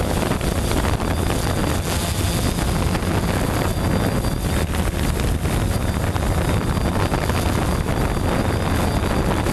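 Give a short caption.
Quadcopter drone's motors and propellers buzzing steadily, with wind buffeting the onboard camera's microphone and a faint high motor whine.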